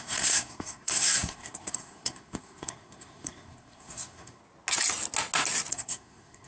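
Plastic spoon scraping and tapping against a thin aluminum pan while scooping shredded chicken filling. It comes in two short bouts of scratchy clicks, one at the start and another about four and a half seconds in, with a quiet stretch between.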